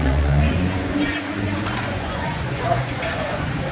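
Busy open-air food-stall background: people talking, a low engine hum that is loudest in the first second and then fades, and a few faint metallic clicks.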